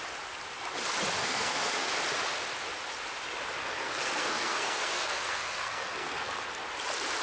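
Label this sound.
ocean waves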